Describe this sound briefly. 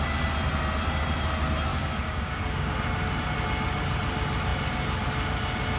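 Cummins 5.9L diesel of a bucket truck running steadily to drive the hydraulics, with a steady whine over the engine's rumble as the articulating aerial boom moves.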